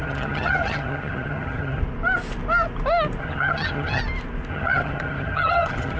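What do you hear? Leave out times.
Snow goose calls.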